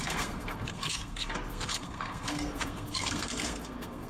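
Steel dock ramp worked by hand, its handle and plate clanking and rattling metal on metal, with louder clanks about a second in and again near three seconds. A steady low rumble runs underneath.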